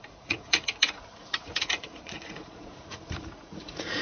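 Plastic parts of a Transformers Devastator action figure being handled and clicked into place: scattered light clicks, with a small cluster a little under a second in and another around one and a half seconds in.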